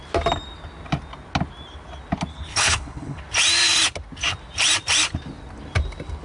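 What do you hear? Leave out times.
Ryobi One+ cordless drill/driver running in short bursts, driving the screws of the plastic shifter trim plate back in. Scattered sharp clicks and knocks come between the bursts.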